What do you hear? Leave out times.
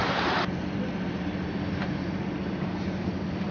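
Sea water rushing and splashing along a ship's hull, with wind buffeting the microphone.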